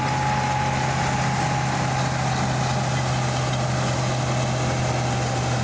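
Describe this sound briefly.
Massey Ferguson 385 diesel tractor running steadily under load while driving a straw chopper that blows chopped straw into a trailer: a steady low engine hum with a steady higher whine on top.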